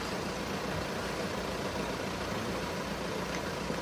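Steady outdoor background noise with a low engine hum from nearby road vehicles.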